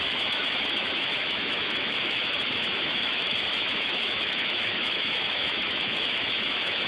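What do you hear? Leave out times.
Loud, steady engine and wind noise inside a small airplane's cabin in flight, a constant drone with no change in pitch.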